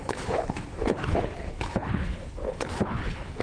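Paintball markers firing, sharp shots at irregular intervals, some in quick pairs.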